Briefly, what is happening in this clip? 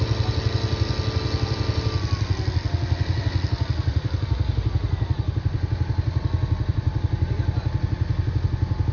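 Heavy diesel machine engine running with a steady low throb.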